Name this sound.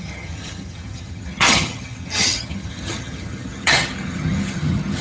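martial arts practice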